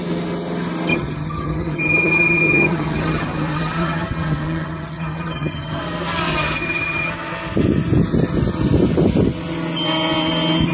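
A steady, engine-like low hum made of several level tones. About seven and a half seconds in, a couple of seconds of louder irregular rustling or buffeting noise sit on top of it.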